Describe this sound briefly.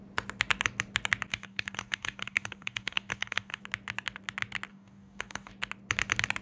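Fast typing on a JRIS 65 mechanical keyboard fitted with Akko Cream V3 Pro switches.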